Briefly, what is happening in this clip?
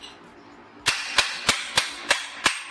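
Sharp metal knocks at a motorcycle's rear wheel hub as the spacer and axle are driven into place. A few come unevenly.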